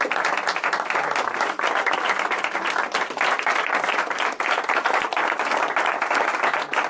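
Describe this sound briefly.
Audience applauding: many hands clapping together, sustained throughout with small swells and no break.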